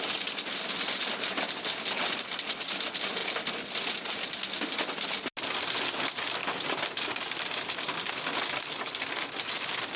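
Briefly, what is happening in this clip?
Heavy rain pelting down in a steady, dense hiss, heard first from inside a vehicle and later in the open field.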